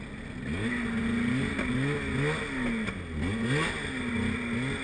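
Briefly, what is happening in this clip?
Snowmobile engine revving up and down again and again as the sled is ridden through deep snow, the throttle opened and closed in quick succession.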